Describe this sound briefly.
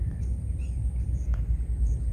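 Scattered faint bird chirps over a steady low rumble of wind on the microphone, with a thin, steady high-pitched tone running underneath.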